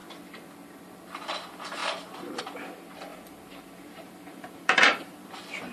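Metal tweezers clicking and scraping inside a small plastic pot as packing is pulled out of it, then one sharp clack about four and a half seconds in as the tweezers are set down on the hard worktop. A faint steady low hum runs underneath.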